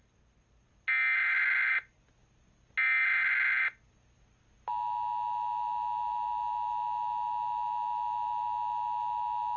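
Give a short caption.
Emergency Alert System tones from a TFT EAS 911 encoder-decoder.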